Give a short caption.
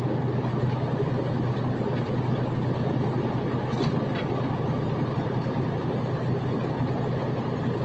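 Steady running noise of a Freightliner Coronado SD122 truck with a Detroit DD15 inline-six diesel, a constant low drone with a few faint ticks.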